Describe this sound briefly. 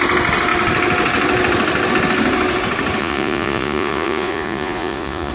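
Captain mini tractor's engine running steadily.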